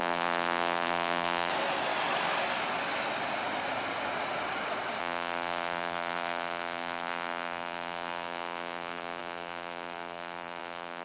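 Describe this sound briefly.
Volvo B9TL double-decker bus pulling away from the stop and driving off, its engine and road noise mixed with surrounding traffic.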